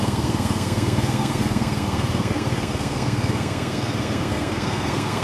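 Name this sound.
engine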